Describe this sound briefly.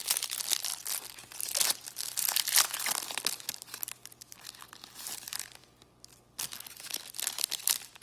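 A foil trading-card pack being torn open and crinkled by gloved hands.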